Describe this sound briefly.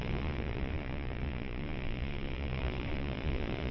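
Wind rushing over an onboard camera's microphone on a 3.6 m RC glider in flight.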